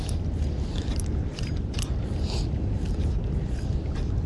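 Steady low wind rumble on the microphone, with irregular light clicks and crunches about three or four times a second.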